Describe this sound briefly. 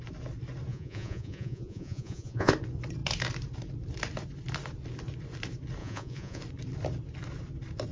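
Soft blocks of gym chalk being crushed by hand into a bowl of cornstarch powder.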